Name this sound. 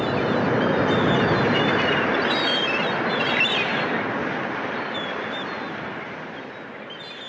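birds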